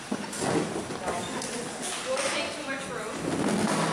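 People in a hall talking and stirring, with several sharp knocks of shoes and chairs on a wooden floor as they stand; the loudest knock comes near the end.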